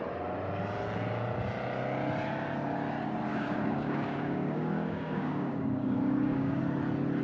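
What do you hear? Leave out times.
V-22 Osprey tiltrotor's engines and proprotors droning as the prototype rolls out of control and crashes.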